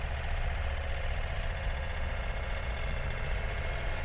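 Engine running steadily at a constant speed, an even low drone with no change in pitch.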